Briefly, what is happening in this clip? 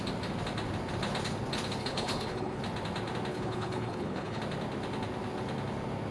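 Mercedes-Benz Citaro C2 city bus running, a steady engine and road rumble.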